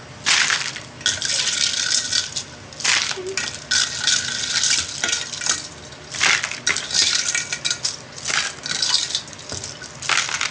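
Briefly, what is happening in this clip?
Metal strainer and ladle scooping chicken feet and ice cubes out of iced water: irregular clusters of sharp clinks and clatter of metal and ice against a stainless steel bowl.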